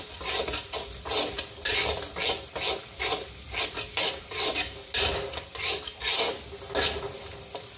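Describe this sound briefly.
Egg sizzling in hot oil in a wok.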